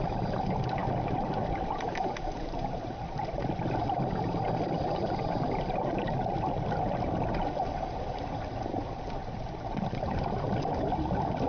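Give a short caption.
Scuba diver's exhaled bubbles gurgling underwater, heard muffled through the GoPro's waterproof housing.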